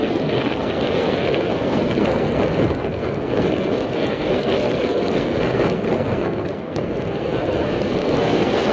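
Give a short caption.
Wind rushing over a goggle-mounted camera's microphone during a downhill ski run, mixed with the hiss of Vectorglide Butterknife skis sliding through fresh snow.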